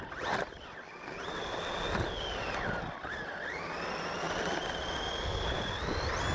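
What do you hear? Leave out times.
Team Associated RC10B4.2 electric RC buggy driven hard on asphalt, heard on board: the motor's whine climbs with each burst of throttle and falls away, over a steady rumble of tyres and chassis on the road surface. There are several brief lulls where the buggy slows.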